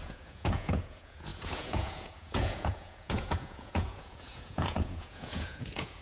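About a dozen irregular dull thumps and knocks as a car's leather rear seat back and cushion are pushed and patted down into their mounting clips.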